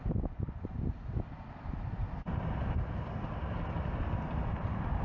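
Cat D6T bulldozer's diesel engine running and its tracks working as it pushes heavy clay, under irregular low thumps. About two and a half seconds in the sound cuts to a steadier, denser noise from the machine.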